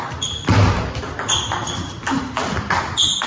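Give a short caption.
Table tennis rallies: the plastic ball clicking off bats and table in quick runs of short pings, with pauses between points. A few louder thumps stand out.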